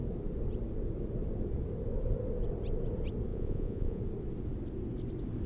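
Wind whistling through the open doors and sagging window frames of an old wooden shack, heard as a low, steady rush. Swallows chirp over it in short high notes, with a quick run of chirps near the end.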